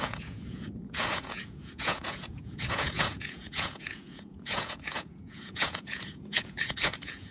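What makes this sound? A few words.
ferro rod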